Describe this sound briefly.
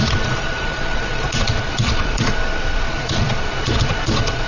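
Keystrokes on a computer keyboard.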